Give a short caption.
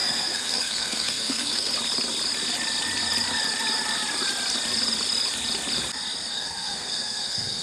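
Insects keep up a steady, pulsing high chirr throughout, under scattered bird calls.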